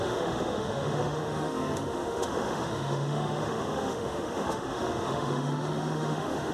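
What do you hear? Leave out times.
1964 Peterbilt 351 truck's engine running, heard inside the cab.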